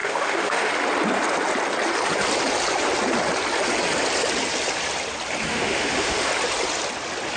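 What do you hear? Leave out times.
Water running or lapping: a steady rushing hiss that swells and eases gently, with a few small clicks.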